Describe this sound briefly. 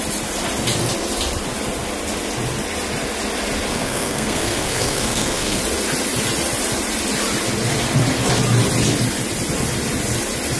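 Shower spray running steadily, a constant hiss of water falling in a glass shower stall.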